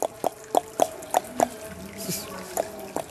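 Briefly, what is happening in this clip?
Dog lapping water.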